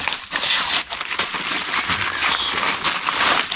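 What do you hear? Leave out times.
Plastic crinkling and crumpling with many small irregular clicks, from handling a Sawyer Mini water filter kit as it is readied for its first use.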